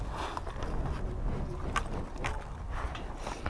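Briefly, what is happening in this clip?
Honda CG Fan 160's single-cylinder engine running at low speed.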